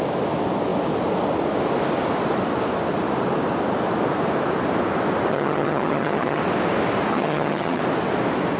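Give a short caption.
Ocean surf.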